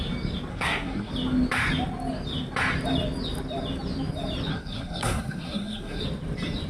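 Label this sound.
rabbit eating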